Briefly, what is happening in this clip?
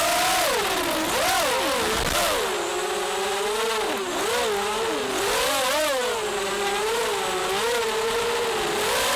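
ZMR250 racing quadcopter's brushless motors and propellers whining as heard from the onboard camera, the pitch rising and falling constantly with the throttle, over a rush of wind.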